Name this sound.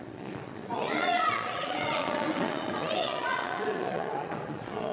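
buzzer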